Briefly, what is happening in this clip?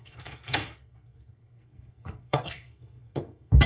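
Kitchen cupboard and dishes clattering as a plate is taken down, a few light knocks.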